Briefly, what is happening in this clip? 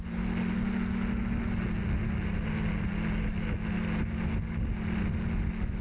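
Tricopter's electric motors and propellers buzzing steadily right beside the onboard camera as it hovers, the pitch shifting slightly now and then as the throttle adjusts.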